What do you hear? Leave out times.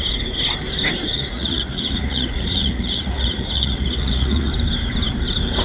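Night insects chirping in a fast, steady pulsing trill.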